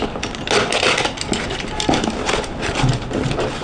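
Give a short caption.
A plastic-wrapped cardboard box being handled and opened: irregular rustles, scrapes and clicks.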